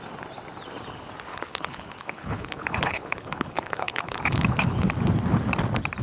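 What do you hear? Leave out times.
Monsoon wind and rain: a steady rushing noise with scattered sharp taps like raindrops striking.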